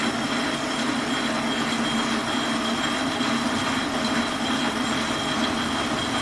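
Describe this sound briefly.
Metal lathe turning a steel bar, the cutting tool stripping off its outer skin: a steady machine noise of the spindle and cut, with a high whine.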